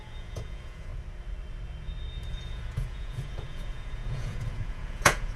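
Small handling clicks and knocks as a charger circuit board and capacitor are handled and turned over, with one sharp click about four and a half seconds in, over a steady low background rumble.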